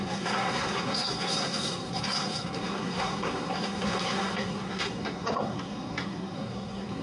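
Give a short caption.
Breakfast-table clatter of ceramic dishes and a spoon over a steady low hum. After a long stretch of only the hum, there is a sharp knock.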